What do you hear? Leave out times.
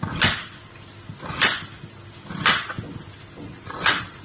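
Kitchen knife chopping raw potatoes on a plastic cutting board.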